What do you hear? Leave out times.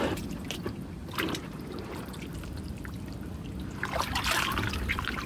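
Water trickling and dripping in a drained ditch.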